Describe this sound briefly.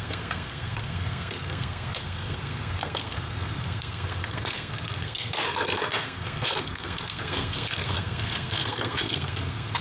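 Scattered clicks, taps and light rattles of plastic and metal laptop parts being handled as the motherboard and cooling fan are lifted out of the chassis and their connectors unplugged, over a steady low hum.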